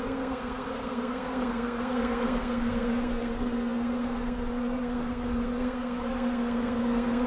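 A huge honey bee swarm buzzing around an open hive, one loud steady hum of many bees in flight, swelling a little louder about one and a half seconds in.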